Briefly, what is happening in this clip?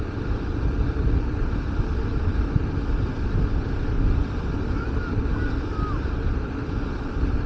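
Wind rumbling unevenly on the microphone, over a steady background hiss of open-air ambience.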